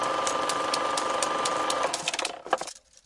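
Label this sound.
machine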